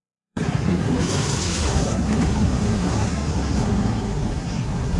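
Street traffic noise, mostly the steady low rumble of motorcycle and motorized-tricycle engines running, cutting in suddenly about half a second in after silence.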